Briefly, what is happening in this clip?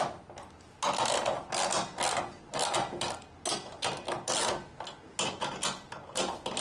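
Ratchet wrench clicking in repeated strokes as it tightens the bolts of a busway housing coupler.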